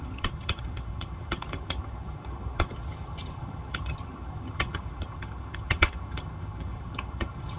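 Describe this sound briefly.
Flush cutters snipping component leads on the solder side of a circuit board.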